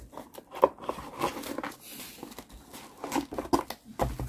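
A stack of Pokémon trading cards being picked up and handled by hand: irregular rustling and light clicking of card edges against each other, with a sharper tap a little under a second in.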